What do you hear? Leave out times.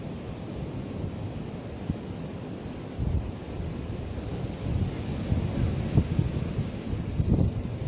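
Wind buffeting the microphone in gusts, a low rumbling noise that rises and falls.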